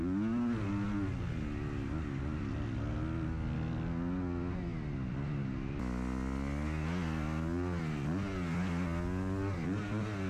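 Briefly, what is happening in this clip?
Dirt bike engine ridden hard, its pitch climbing under throttle and dropping at each shift or roll-off, again and again.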